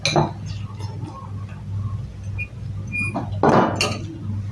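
A metal fork and dishes clinking and knocking on a table: several separate clinks, the loudest just before three and a half seconds in.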